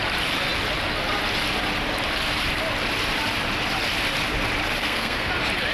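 Floodwater sloshing and swishing around the legs of someone wading slowly through it, in an even wash with a few louder surges.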